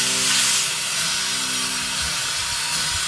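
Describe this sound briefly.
Small saddle-tank steam locomotive, No. 1340 Trojan, hissing steam steadily as it stands with its train.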